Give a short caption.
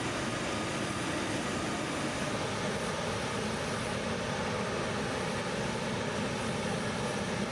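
Jet engines of a parked C-17 Globemaster III, its four Pratt & Whitney F117 turbofans, running steadily as a loud, continuous noise.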